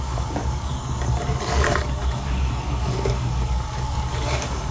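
Blended poblano chile, tomato and cream sauce sizzling and bubbling in a pan of hot oil, over a steady low hum, with a few faint clicks.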